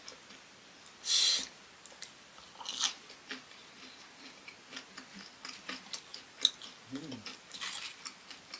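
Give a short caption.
Close-miked chewing of fried cassava dipped in chili sambal: soft crunches and small wet mouth clicks.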